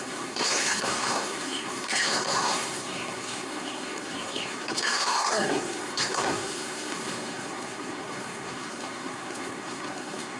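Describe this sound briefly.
Steel spatula stirring and scraping through sticky cooked sweet rice in an aluminium pot.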